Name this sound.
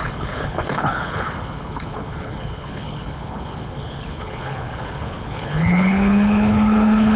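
motor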